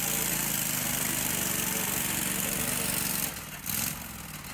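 Modified off-road Murray riding mower engine running hard as the rear tyres spin on the wooden planks in a burnout. The engine note drops about three seconds in, picks up briefly, then drops again.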